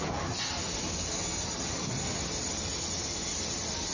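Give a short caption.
Steady hissing and low rumbling of factory machinery at an automatic machine working a steel cylinder.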